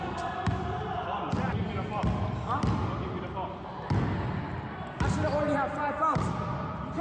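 Basketball dribbled on the wooden floor of a large sports hall: about nine bounces at an uneven pace, roughly one a second.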